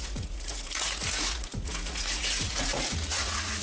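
Packaging of a box of tattoo needle cartridges being handled and opened: crinkling and rustling in a few short bursts, the loudest about a second in and again near the end.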